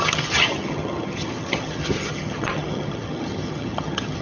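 Pages of a paper instruction booklet being flipped through by hand. There is a soft rustle at the start, then a few faint, sparse ticks as the pages turn.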